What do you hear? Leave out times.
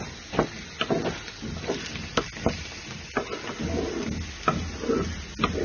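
Wooden spatula stirring a spinach and egg scramble in a non-stick frying pan, tapping and scraping against the pan in irregular clicks, with the food sizzling gently underneath.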